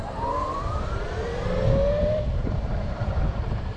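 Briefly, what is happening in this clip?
Wind buffeting the microphone of a moving rider.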